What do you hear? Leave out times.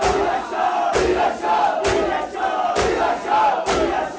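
A crowd of men chanting a noha together, with unison chest-beating (matam).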